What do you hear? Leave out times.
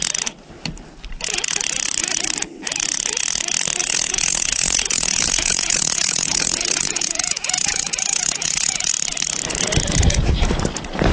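Fly reel's ratchet clicking so fast it buzzes, in long runs broken by short pauses, as a strong hooked rainbow trout is played on the reel.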